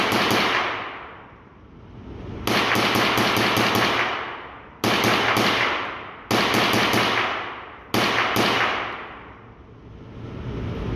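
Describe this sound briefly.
Gunshots from an Anschutz MSR RX22 semi-automatic .22 LR rifle.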